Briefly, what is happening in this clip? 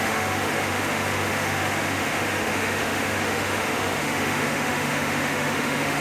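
Marine diesel engines running in a ship's engine room.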